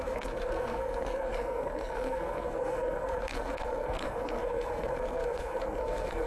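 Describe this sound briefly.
Mountain bike rolling over a dirt forest trail, heard from a handlebar-mounted camera: a steady hum of tyres and drivetrain with frequent sharp clicks and rattles as the bike jolts over bumps.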